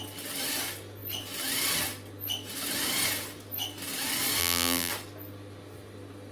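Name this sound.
sewing machine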